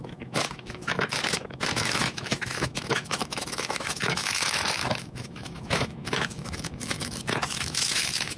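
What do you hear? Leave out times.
Kitchen food-prep handling noises.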